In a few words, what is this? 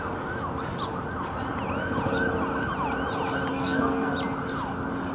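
siren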